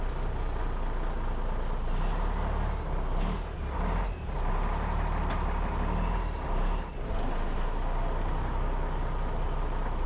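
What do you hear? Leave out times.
Heavy truck engine running steadily at low speed.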